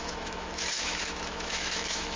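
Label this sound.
stylus on paper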